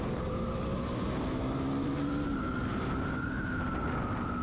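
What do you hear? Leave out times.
Motorcycle engine running while riding, its pitch rising and falling several times with the throttle, over a steady rush of wind and road noise.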